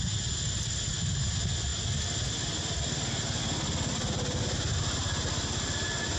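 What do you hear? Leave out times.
Steady high-pitched drone of insects in the surrounding forest, with a low rumble that swells and fades several times.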